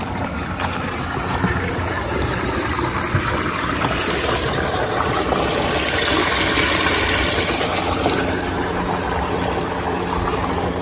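Water running through a narrow gap between concrete blocks in a small ditch, a steady trickling rush that grows louder in the middle and cuts off suddenly near the end.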